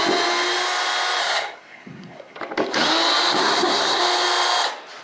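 Cordless drill-driver turning screws in a mold box: two steady runs of just under two seconds each, about a second apart, with the motor's whine.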